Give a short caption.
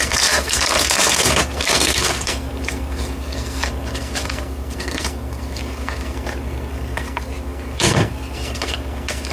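Wrappers of 2011-12 Panini Contenders trading card packs being torn open and crinkled, in two long stretches of crackling, with a few sharp taps between as the cards are handled.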